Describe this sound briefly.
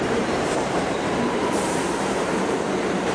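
New York City Subway train pulling into an underground station, running on the rails with some wheel squeal.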